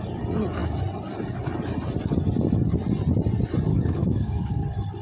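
Motorcycle engine running while the bike rides over a rough gravel and stone track, a steady low rumble of engine and road noise.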